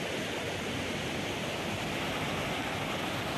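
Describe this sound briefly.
Fast mountain creek rushing over rocks through a narrow rock gorge: a steady, even roar of whitewater.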